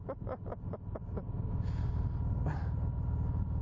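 A vehicle travelling on the road: steady low engine and road rumble, with a rapid run of light clicks in the first second or so and two short hisses a little later.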